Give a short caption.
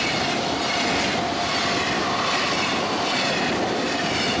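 Long container freight trains passing, the wagons' wheels clattering over the rail joints in a steady rhythm.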